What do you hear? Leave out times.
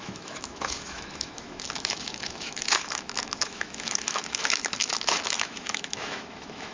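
Plastic packaging crinkling and crackling as a lens filter's plastic pouch and snap case are opened by hand.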